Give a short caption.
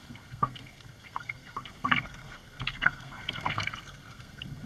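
Kayak paddling: water splashing and lapping around the kayak's hull with irregular splashes from the paddle strokes, and now and then a sharper splash or knock.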